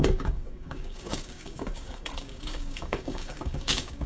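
Cardboard trading-card hobby box being handled and opened: papery rustling and scraping, with two sharper crackles near the end.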